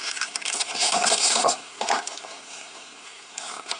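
Small scissors snipping 200 g kraft cardstock, several short cuts in the first two seconds, angling off the corners of the glue tabs.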